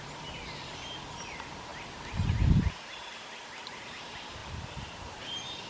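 Small birds chirping faintly with short downward whistles in marsh ambience. A brief low rumble comes about two and a half seconds in.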